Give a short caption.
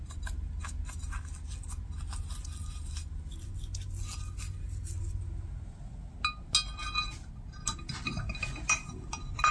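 Masking tape being peeled off a painted housing.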